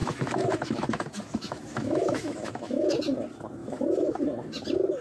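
Domestic pigeons in a wooden coop cooing, a run of low coos about one a second that grows stronger about two seconds in. Light clicks and knocks sound in the first couple of seconds.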